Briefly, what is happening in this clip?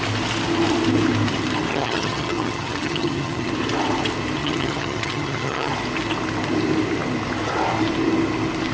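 Blended dried-chilli paste bubbling and sizzling in oil in a frying pan over low heat, with a spatula stirring and scraping against the pan now and then.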